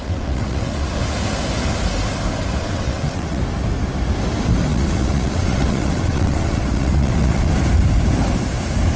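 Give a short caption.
Ocean surf breaking on a rocky shoreline, a continuous rushing wash that swells and eases as each wave comes in.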